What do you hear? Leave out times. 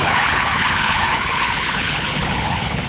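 Cars on a city street.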